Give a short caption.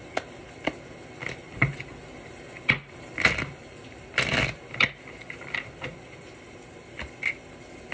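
Tarot cards being handled: irregular sharp snaps and taps of cards.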